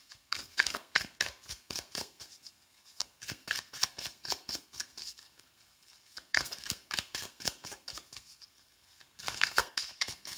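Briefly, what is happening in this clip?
Tarot deck shuffled by hand, overhand style.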